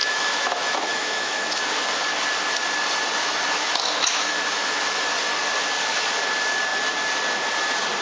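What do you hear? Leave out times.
Electric heat-treating equipment running with a steady hiss and a constant high-pitched whine, with a few faint ticks and knocks.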